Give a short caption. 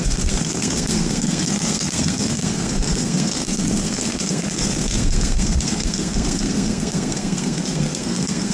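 Light rain pattering on leaves and leaf litter, a fine crackle of scattered drops over a soft steady hiss.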